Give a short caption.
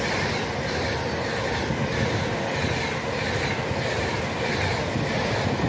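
Class 390 Pendolino electric train running through a station at speed: a loud rush of wheels on rail and air, pulsing regularly as the carriages pass.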